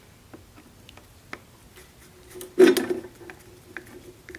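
Screwdriver turning a small screw out of the old cast-iron lathe headstock: light clicks and ticks of the tip in the slot, with a louder grating noise a little past halfway as the screw gives.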